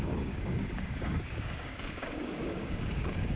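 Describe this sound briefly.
Wind buffeting an action camera's microphone while a mountain bike rolls fast downhill over a gravel trail, with tyre rumble and rattles from the bike coming and going in uneven surges.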